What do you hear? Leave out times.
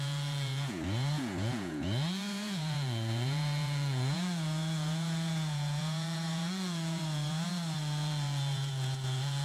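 Two-stroke chainsaw cutting into the base of a standing tree to fell it, the engine running steadily under load in the cut.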